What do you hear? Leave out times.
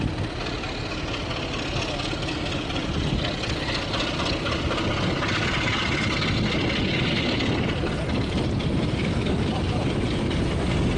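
Class 33 and Class 50 diesel locomotives working as their passenger train departs, engine noise mixed with the rumble of coach wheels on the rails.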